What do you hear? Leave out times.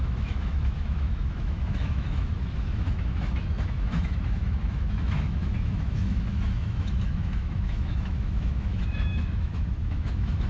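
Freight train cars (tank cars and hoppers) rolling past with a steady low rumble and the clicking of wheels over rail joints.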